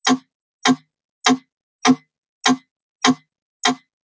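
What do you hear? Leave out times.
Wooden mechanical metronome ticking at 100 beats per minute.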